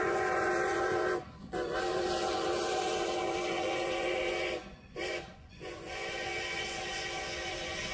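Steam locomotive whistle blowing a chord in the grade-crossing signal: the end of a long blast about a second in, a second long blast, a short toot about four and a half seconds in, then a final long blast that is still sounding at the end. A low rumble of the passing train runs underneath.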